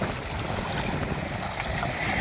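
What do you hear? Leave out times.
Wind buffeting the microphone over small waves lapping on a rocky lakeshore.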